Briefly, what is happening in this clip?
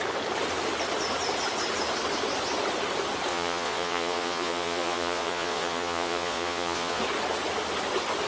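Small woodland creek flowing steadily, a continuous even rush of water.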